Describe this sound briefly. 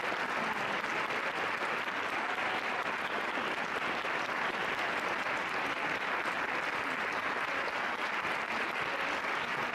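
Audience applauding, a dense, steady clapping that holds at the same level throughout.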